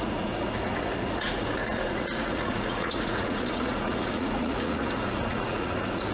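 Goat milk being poured from a spouted jar into a baby bottle, a steady trickle of liquid with a few light clicks of the containers about one to three seconds in.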